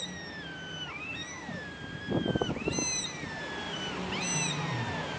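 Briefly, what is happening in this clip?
Two tomcats yowling at each other in a threat standoff. The footage runs at triple speed, so their drawn-out growling wails come as quick, high, overlapping rising-and-falling calls, one after another.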